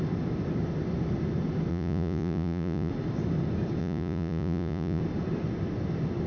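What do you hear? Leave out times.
Steady low rumble and rush of a Boeing 787-9's cabin on approach: airflow over the fuselage and the Rolls-Royce Trent 1000 engines at reduced thrust, heard from a window seat over the wing.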